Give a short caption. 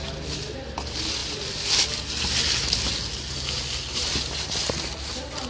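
Plastic bag wrapping and foam packaging sheet rustling and crinkling as a flat-screen TV is pulled out of its cardboard box.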